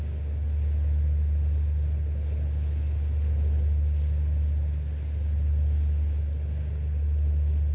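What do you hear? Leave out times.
Low, steady engine rumble of a boat underway.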